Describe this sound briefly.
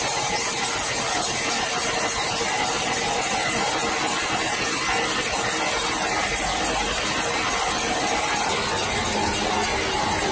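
Horizontal band sawmill's blade cutting lengthwise through a large log: a steady high hiss with a faint steady whine under it.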